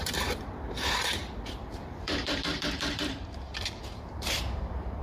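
Wooden barbecue utensils scraping and rubbing against the ribs and the cutting board. A little over two seconds in there is a quick run of about seven sharp taps, then one more short scrape.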